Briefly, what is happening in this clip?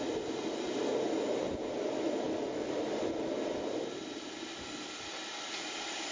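Test combustion chamber of a homemade gas turbine burning with a steady combustion roar.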